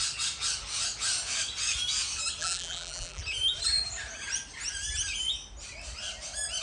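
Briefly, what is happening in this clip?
A feeding flock of small green parrots chattering in an umbrella tree: dense, rapid high-pitched chirps and screeches that come in bursts with short lulls between them.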